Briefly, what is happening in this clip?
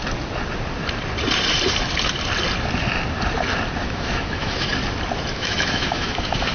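A hooked pink salmon splashing at the surface close to a rocky riverbank as it is reeled in on a spinning rod.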